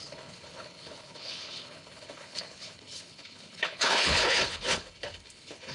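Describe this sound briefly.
Antifreeze gushing out of a radiator drain and splashing onto the floor and into a drain pan.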